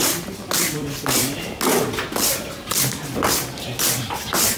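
Fish being scraped clean, in short rasping strokes about two a second.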